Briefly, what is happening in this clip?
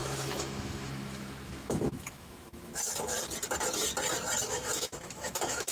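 Light clinks and clatter of small hard objects being handled, coming in several short clusters.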